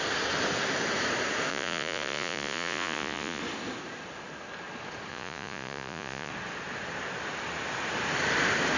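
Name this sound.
ocean waves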